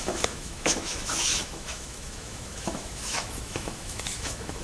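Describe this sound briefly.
Scattered rustling and light clicks of clothing and a hand-held phone being moved close to the microphone.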